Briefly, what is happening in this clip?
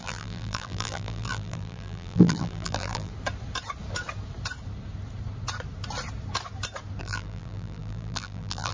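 Metal spatula scraping and clanking against a wok as noodles, beef and vegetables are stir-fried, with frequent irregular clicks over the sizzle of the frying.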